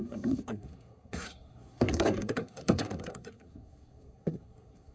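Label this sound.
boat gear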